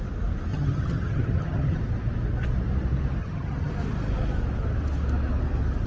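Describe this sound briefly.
Busy city street.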